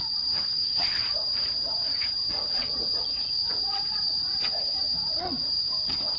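Insects droning outdoors: one steady, high-pitched buzz that never lets up, with faint clicks beneath it.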